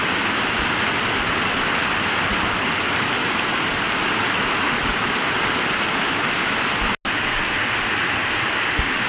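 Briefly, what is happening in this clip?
Mountain stream rushing over rocks.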